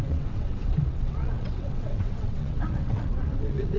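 Bus engine running, heard from inside the passenger cabin as a steady low rumble.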